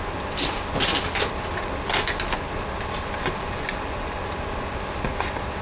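Scattered clicks and light knocks of small hard objects being handled, with short clusters about a half and one and a half seconds in and a few fainter ones later.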